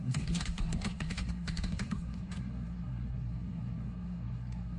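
Typing on a computer keyboard: a quick run of keystrokes lasting about two seconds, as a password is entered at a prompt, then it stops. A steady low hum runs underneath.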